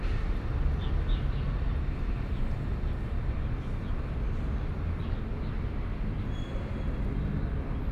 Yuanshan Station, Zhongshan District - Outside MRT
Environmental sounds, Aircraft traveling through, MRT train stop away from the station and, Binaural recordings, Zoom H4n+ Soundman OKM II
Taipei City, Taiwan